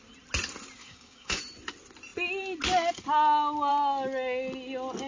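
A machete chopping dry woody stems: three sharp strikes, roughly a second apart. From about two seconds in, a voice holds long sung notes.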